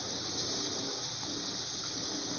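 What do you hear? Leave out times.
Pressure cooker cooking potatoes, hissing out steam steadily.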